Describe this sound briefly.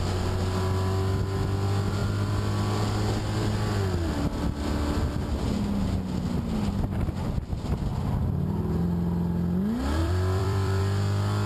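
Race car engine at full throttle, heard from the roofless cockpit.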